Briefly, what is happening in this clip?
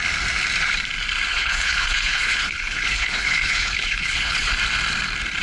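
Skis sliding and scraping over groomed snow in a continuous hiss, with wind buffeting the microphone in a low rumble.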